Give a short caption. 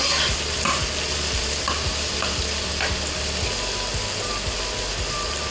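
Onion, garlic and tomato frying in oil in a nonstick pot, a steady sizzle.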